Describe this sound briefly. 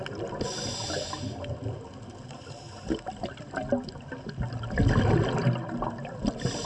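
Scuba breathing through a regulator, recorded underwater.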